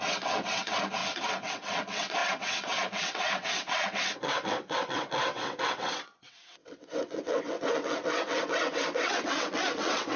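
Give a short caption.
Hand saw cutting through a wooden board in quick, even strokes.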